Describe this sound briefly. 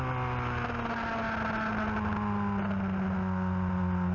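Yamaha FZR1000 inline-four engine running hard at high revs, heard from onboard the bike at speed with a steady rush of wind.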